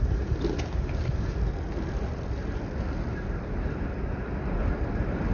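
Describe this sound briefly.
Freight train hauled by an electric locomotive approaching from a distance: a steady rolling rumble that slowly grows louder, with a few faint clicks.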